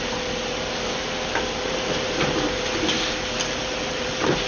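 Rummaging through a shelf of tools and supplies: a few faint knocks and clicks of things being moved, with a sharper knock near the end, over a steady hum.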